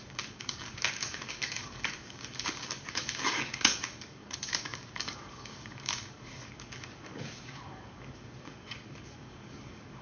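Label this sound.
card pack wrapper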